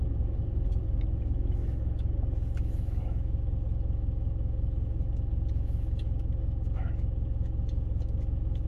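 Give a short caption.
Truck engine idling steadily, heard from inside the cab.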